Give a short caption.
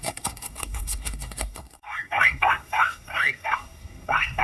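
Long-haired Sheltie guinea pig chewing lettuce, a rapid run of crisp crunching bites.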